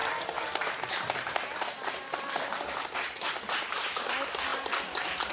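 A small group of people applauding, many hands clapping irregularly, with voices mixed in.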